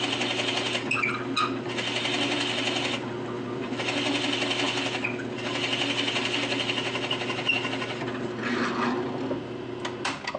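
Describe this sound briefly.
Drill press motor running steadily while a 1-3/8 inch Forstner bit bores a test hole in plywood.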